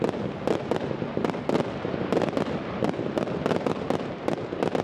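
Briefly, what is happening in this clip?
Fireworks display.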